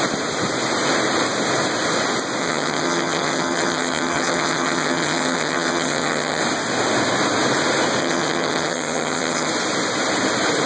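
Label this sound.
rainstorm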